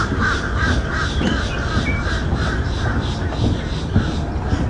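Chorus of wetland birds calling: a steady run of mid-pitched calls, with a fast high pulsing note repeating about five times a second behind them.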